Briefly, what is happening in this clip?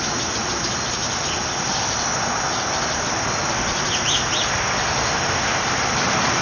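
Steady chorus of crickets trilling.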